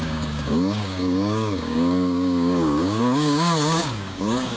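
Dirt bike engine revving up and falling back again and again as the throttle is rolled on and off, about four rises in pitch.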